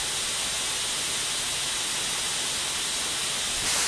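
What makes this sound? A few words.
static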